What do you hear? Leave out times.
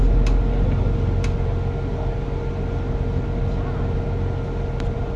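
Cabin noise of a MAN Lion's City 12 EfficientHybrid city bus under way: a low rumble from its 9-litre diesel drivetrain that swells and eases, over a steady hum. Small clicks and rattles from the fittings run through it.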